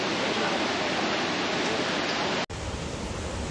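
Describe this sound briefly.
Cascading water rushing steadily, loud and unbroken.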